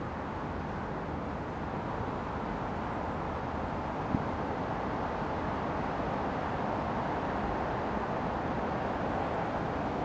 Soundscapes > Urban
AMBUrbn-XY Zoom H4e City center in the evening SoAM Sound of Solid and Gaseous Pt 1 Calmly evening
street, street-noise, traffic